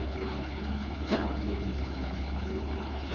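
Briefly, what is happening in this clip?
Kobelco SK200 hydraulic excavator's diesel engine running steadily under load while it digs soil, with occasional sharp knocks from the digging.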